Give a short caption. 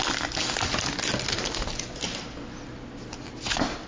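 Foil wrapper of a Pokémon booster pack being torn open and crinkled in the hands, in repeated bursts of crisp rustling.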